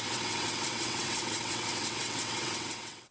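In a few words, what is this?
motor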